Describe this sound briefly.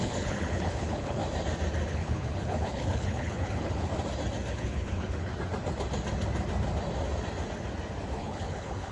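Freight train of covered hoppers and boxcars rolling past at speed: a steady rumble of steel wheels on the rails that swells and eases as the cars go by.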